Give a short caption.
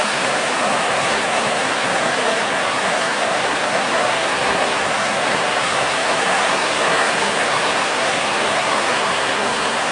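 Ocean surf breaking, heard as a steady, even rushing wash.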